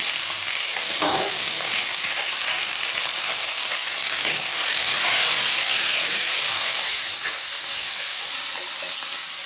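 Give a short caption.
Chicken pieces with onion and green chillies sizzling in hot oil in a metal kadai, stirred with a spatula that scrapes and knocks against the pan again and again.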